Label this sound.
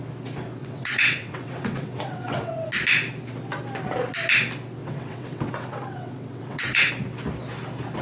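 clicker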